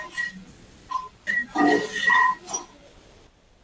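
A man's voice making a few short, quiet murmured sounds, like mumbled hesitation noises, in the first three seconds, then silence.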